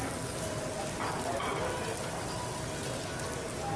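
Asparagus and shiitake mushrooms sizzling on a steel teppanyaki griddle, a steady frying hiss. Two short sharp metal sounds about one and a half seconds in come from the chef's knife scraping on the griddle.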